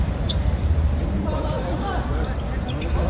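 A football being kicked during play, a few sharp knocks, with players' calls and a steady low outdoor rumble behind.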